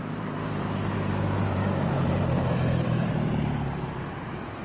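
The engine hum of a passing vehicle, growing louder to a peak about halfway through and then fading away.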